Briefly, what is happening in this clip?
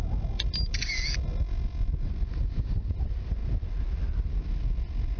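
Strong wind buffeting the microphone, a loud, uneven low rumble.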